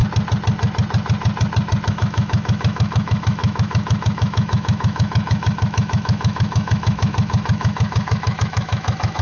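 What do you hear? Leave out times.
Vintage Petter PAZ1 1.5 BHP single-cylinder diesel engine running steadily with an even firing beat, belt-driving an alternator that is charging batteries.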